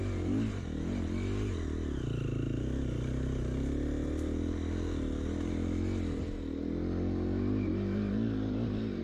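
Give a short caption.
KTM EXC 350's single-cylinder four-stroke engine running hard under load as the bike climbs a rough trail, the revs rising and falling with constant throttle changes.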